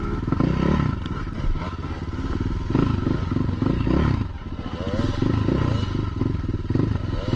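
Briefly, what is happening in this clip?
Avantis 250 enduro motorcycle engine revving up and down over and over as the bike is ridden through mud and rough forest ground, heard close up from the handlebars, with some clatter from the bike.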